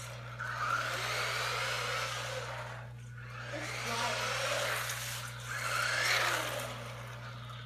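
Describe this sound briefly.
Small battery-powered RC car's electric motor whining with tyre hiss as it drives past on concrete, rising and falling in pitch and loudness in three waves.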